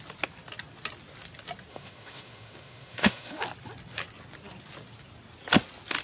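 Long-handled harvesting tool chopping into the stalk of an oil palm fruit bunch: a series of sharp strikes at uneven intervals, the loudest about three and six seconds in.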